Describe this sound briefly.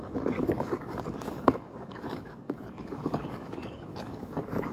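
Handling noise of a Soviet PBF gas mask's rubber facepiece being pried and stretched to work the EO-19E filter out: scattered clicks, rubs and rustles.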